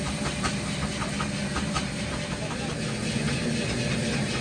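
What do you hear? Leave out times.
Red-hot forged sledgehammer head being quenched under a stream of water to harden it, sizzling and crackling as steam boils off.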